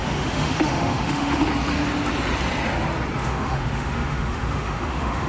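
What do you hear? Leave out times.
Steady rumble of road traffic.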